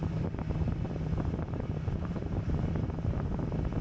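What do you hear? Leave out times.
A small fishing boat's motor running steadily underway, with a constant low hum, and wind buffeting the microphone.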